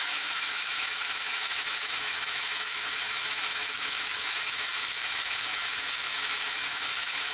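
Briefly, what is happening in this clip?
Electric angle grinder switched on and spinning up to a steady high whine, its abrasive disc cutting through a metal pipe with a loud hiss of grinding.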